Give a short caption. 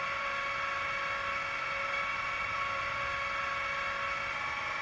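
Sound decoder of an H0-scale ČSD class 751 "Bardotka" diesel locomotive model playing the diesel engine idling steadily. It comes through the model's small onboard speaker, so it sounds thin and has no low end.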